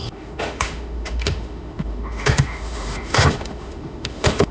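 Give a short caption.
Knife cutting fruit on a cutting board.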